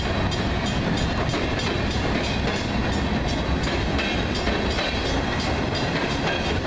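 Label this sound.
freight train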